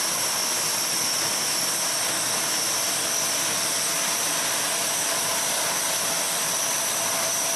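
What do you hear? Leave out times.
Four Allison T56 turboprop engines of a Lockheed C-130H Hercules running as it taxis past close by: a steady, loud propeller drone with a high-pitched turbine whine over it.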